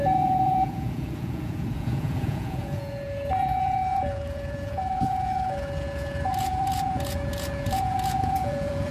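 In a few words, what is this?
level crossing alarm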